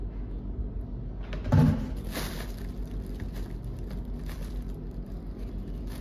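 A single sharp knock on a wooden table about one and a half seconds in, then faint scratching of a pen writing in a paper pilgrim credential.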